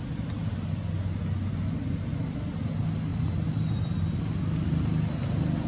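A steady low rumble with a hum, like a running motor, and a faint thin high whistle that comes in about two and a half seconds in.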